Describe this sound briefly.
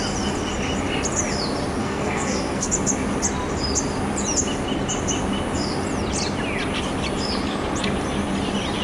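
Wild birds chirping and calling in short sweeping notes and brief trills, over a steady background hiss with a low hum.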